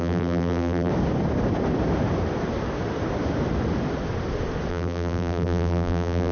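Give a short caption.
Thunderstorm ambience.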